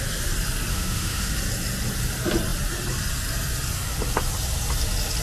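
Hose-end sprayer spraying water mixed with diluted coil cleaner onto an air-conditioner condenser's micro-channel coil: a steady hiss of spray.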